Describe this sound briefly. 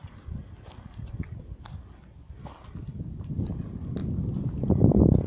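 Footsteps on a roadside, heard as scattered light clicks.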